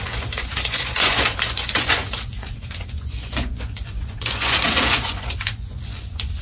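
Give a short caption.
Clear plastic bag crinkling and rustling, with cardboard scraping and knocking, as a foam wing panel is handled and pulled from its box. Irregular clicks and rustles sit over a steady low hum.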